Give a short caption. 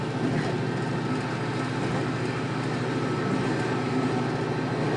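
Sanriku Railway diesel railcar under way, heard from inside the car: a steady engine drone mixed with the running noise of the wheels on the rails.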